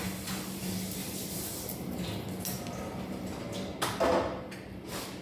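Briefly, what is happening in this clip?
Hair-cutting scissors snipping through a man's hair in short, separate cuts.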